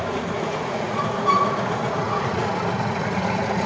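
Small moped engine running steadily as the moped rides up and approaches, with a brief higher-pitched squeak about one and a half seconds in.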